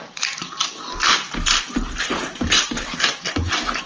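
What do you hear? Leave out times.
Close-up chewing of crunchy food.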